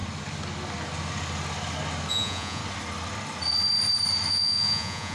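Breaded risoles sizzling as they fry in oil in a pan, growing louder about three and a half seconds in as another piece goes into the oil. A thin high-pitched squeal rides over the sizzle for about a second and a half, over a steady low hum.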